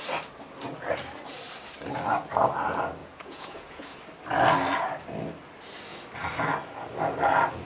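French bulldog making short, irregular growling noises while play-wrestling with a cat.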